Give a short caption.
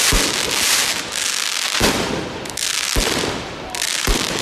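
Aerial fireworks bursting: about a dozen sharp bangs at uneven intervals, with a hiss between them.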